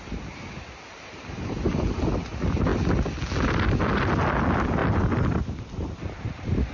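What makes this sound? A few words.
wind and rain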